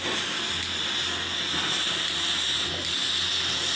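Red smoke flares being lit one after another, spitting sparks with a steady loud hiss and a few sharp crackles.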